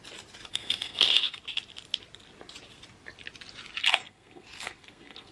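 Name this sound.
chewing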